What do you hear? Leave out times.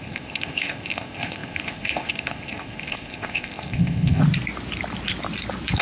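Australian Terriers chewing and gnawing: quiet, irregular small clicks and crunches.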